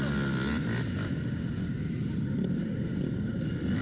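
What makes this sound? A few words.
ATV engine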